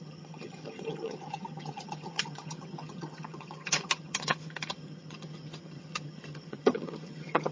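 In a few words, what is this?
cookware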